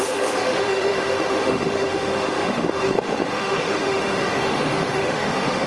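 Passenger coaches of a through train running past at speed: a steady rumble of wheels on rail with a faint steady whine, and a single knock about three seconds in.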